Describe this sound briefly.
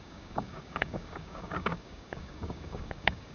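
Light, irregular knocks and ticks on a plastic sit-on-top kayak as the angler seated on it shifts and handles his gear.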